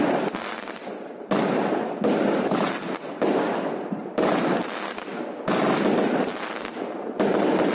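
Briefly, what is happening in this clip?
Aerial fireworks bursting in quick succession.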